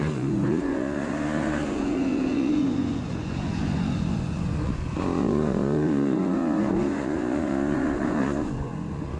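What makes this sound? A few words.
dirt bike engine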